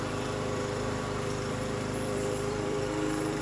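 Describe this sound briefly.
Lawn mower running steadily at a constant speed, with an even, unbroken engine note.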